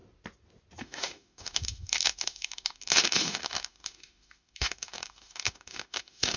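Trading-card pack wrapper being torn open and crinkled by hand: a run of sharp crackles and rips, densest about two and a half to three and a half seconds in, then scattered crinkles.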